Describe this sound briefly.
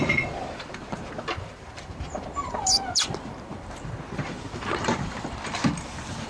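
Puppies moving about on a wooden deck: scattered light knocks and scrapes of paws on the boards.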